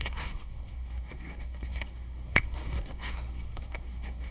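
Small clicks and taps of wooden popsicle sticks being handled and fitted together into an A-frame, with one sharper click about two and a half seconds in, over a steady low hum.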